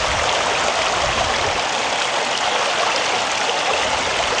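Flowing water rushing with a steady, even hiss.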